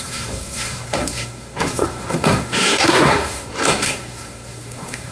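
An interior door being knocked about and pushed open: a run of thumps and scrapes, the loudest a longer scraping sweep about three seconds in.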